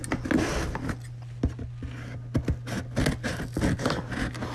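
Packing paper rustling and boxes knocking as a shipping carton of ammunition is unpacked by hand, in irregular handling noises with a sharp knock about half a second in.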